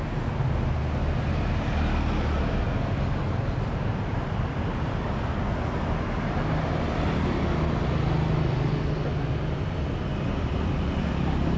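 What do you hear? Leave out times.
Street traffic noise: motor vehicle engines running steadily with a constant low hum.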